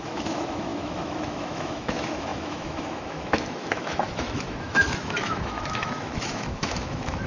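Mountain bikes rolling along a dirt forest track: a steady rumble of tyres on the ground, with scattered clicks and rattles of the bikes over stones from about three and a half seconds in.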